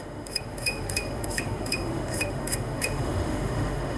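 A run of about eight light metallic clinks, roughly three a second, each with a short bright ring, stopping about three seconds in, over a steady low background rumble.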